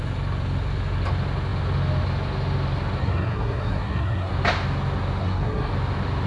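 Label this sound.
car interior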